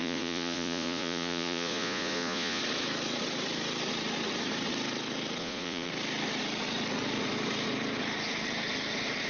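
Bolens garden tractor engine running steadily while the tractor is driven along.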